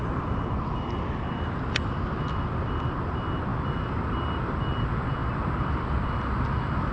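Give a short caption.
Steady outdoor traffic rumble and wind on the microphone, with a vehicle reversing alarm beeping at an even pace.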